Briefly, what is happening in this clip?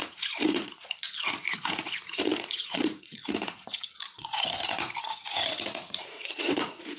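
Thin sheets of ice being bitten and chewed close to the mouth.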